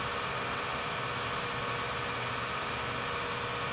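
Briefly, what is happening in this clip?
Steady electrical hum and hiss with no other sound: the background noise of a silent home-movie film transfer.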